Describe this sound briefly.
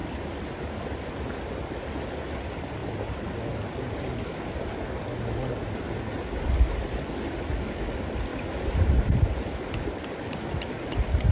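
Steady rush of a flowing river.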